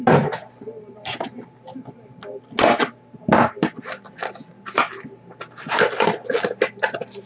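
Trading-card box and pack packaging being handled and opened by hand: a run of sharp clicks, snaps and crinkles, with the two loudest snaps close together about two and a half seconds in.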